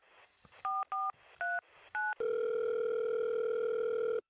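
Telephone keypad tones as a number is dialled: five short two-note beeps, then a steady telephone line tone for about two seconds that cuts off suddenly.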